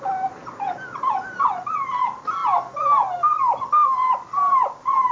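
Basset hound puppies whining, a steady string of short, high cries that slide down in pitch, about two a second.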